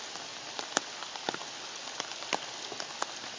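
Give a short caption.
Steady rain falling, an even hiss broken by many sharp, irregular taps of drops landing close by.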